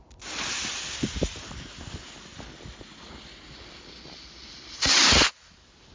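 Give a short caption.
Firework stick rocket (the gold rocket from Phantom Fireworks' Flatlined assortment): a few small clicks.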